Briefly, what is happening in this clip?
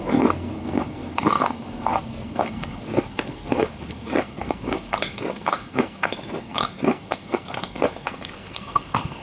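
Close-miked chewing of a mouthful of chalk.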